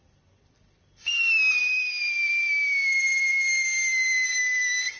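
Cock brand siren torch, a hand-held pencil firework, whistling over the hiss of its spark spray. The loud, shrill siren whistle starts about a second in, slides slowly down in pitch for about four seconds, then cuts off suddenly.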